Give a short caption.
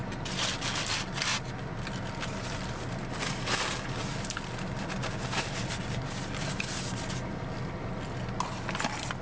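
Close-miked chewing of a crispy fried chicken sandwich: scattered crunches and wet mouth sounds over a steady low hum.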